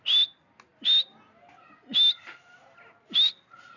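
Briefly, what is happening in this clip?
Grey francolin calling.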